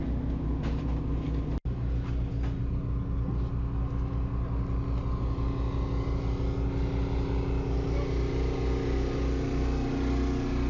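An engine running steadily close by: a low, pulsing drone that holds an even pitch, briefly cut off for an instant about one and a half seconds in.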